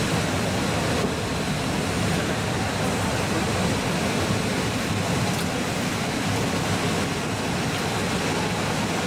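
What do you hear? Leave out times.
Passenger train pulling out of a station at low speed: a steady, even running noise from the coaches' wheels and running gear, with no distinct rail-joint clicks.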